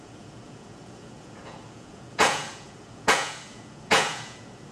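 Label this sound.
hammer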